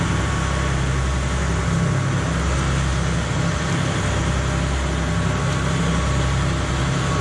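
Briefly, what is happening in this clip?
Fishing boat's engine running steadily under way: a loud, even low drone with a faint constant hum above it.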